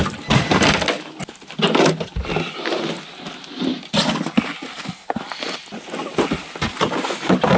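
Ice-fishing gear being unloaded from the back of an SUV: irregular clunks, thuds and rustling as bags, a sled and equipment are handled and set down, with a sharp knock just after the start and a run of thuds near the end.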